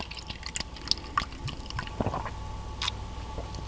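Makgeolli being poured from a plastic bottle into a stainless steel cup, with small clicks and knocks as the bottle and cup are handled.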